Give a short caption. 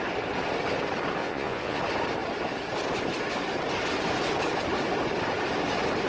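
Passenger train running at speed, heard from a coach window: a steady rumble of wheels on the rails with faint clickety-clack over the rail joints.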